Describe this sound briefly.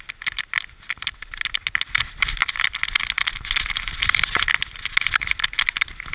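Mountain bike descending a rough, leaf-covered dirt trail: a continuous, irregular rattling and clattering of the bike over bumps and roots, with tyre noise on the dirt and leaves, heard through a camera mounted on the rider's body.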